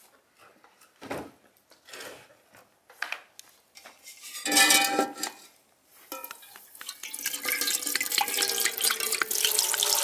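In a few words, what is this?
pouring water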